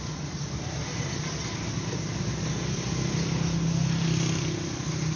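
An engine running steadily, a low drone that swells about two and a half seconds in, over an even hiss of outdoor noise; it cuts off suddenly near the end.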